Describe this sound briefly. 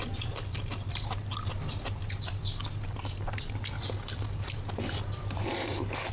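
Close-up eating sounds of cup ramen noodles: wet chewing and small mouth clicks.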